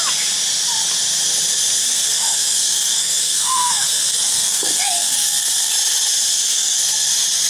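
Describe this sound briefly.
Steady high-pitched insect drone.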